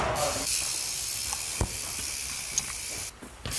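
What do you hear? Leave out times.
Trials bike rolling over thick artificial-turf carpet: a steady hiss from the tyres and coasting freewheel, with a few dull thumps.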